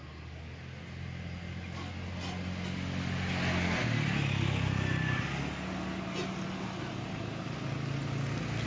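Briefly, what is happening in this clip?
Motor vehicles passing on the road, three of them in turn, each growing louder and fading, over a steady low engine hum.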